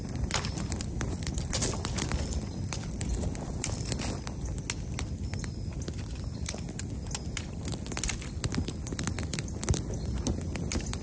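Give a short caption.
Dry sticks and twigs snapping as they are broken by hand, with dead leaves rustling, over a small campfire crackling: irregular sharp cracks all through.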